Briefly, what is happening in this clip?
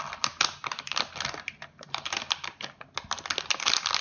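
Clear plastic bag crinkling and crackling as it is peeled open by hand around a circuit board, with irregular crackles throughout.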